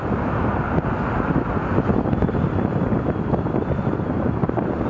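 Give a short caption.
Steady road and wind noise of a car driving along a highway, with wind rushing over the microphone.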